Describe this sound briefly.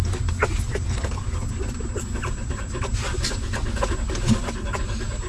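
A mother dog panting steadily, with faint rapid clicks of newborn puppies suckling.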